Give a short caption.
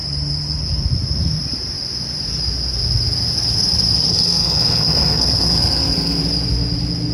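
A heavy multi-axle military cargo truck drives past close by, its engine and big tyres making a loud rumble.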